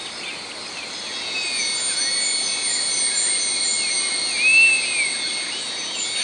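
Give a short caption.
Wild ambience of insects trilling steadily at several high pitches.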